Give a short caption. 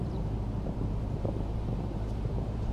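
Steady low background rumble of an outdoor venue, with a low hum running under it and no distinct event.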